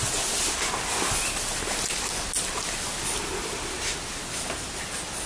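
Bulldog puppies scuffling and pawing at each other on a blanket: faint rustling and scratching with a few small ticks, and one sharp click a little under two and a half seconds in.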